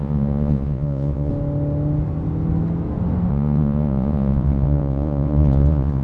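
Suzuki SX4's 1.4-litre petrol engine heard from inside the cabin under hard acceleration during a timed 0–100 km/h run. Its note holds steady for a second or so at a time, shifting pitch a few times along the way.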